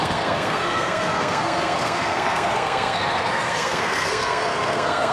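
Sounds of a basketball game: a basketball bouncing on the court under a steady hubbub of many spectators' voices.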